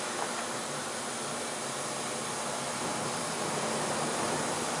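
Steady whirring hiss of a powered-up Fadal 6030 CNC vertical machining center, with no distinct knocks or changes.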